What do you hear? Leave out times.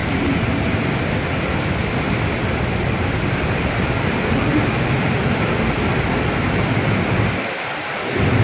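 Wind buffeting the microphone in uneven gusts of low rumbling over a steady rushing hiss.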